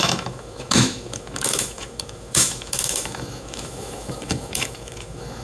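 A 17 mm socket clicks onto a ratchet wrench, then the wrench works a nut off a steel stud on a Victron Lynx Distributor busbar, with sharp metal clicks and a quick run of ratchet clicks about halfway through. A dull knock near the end as the wrench is set down.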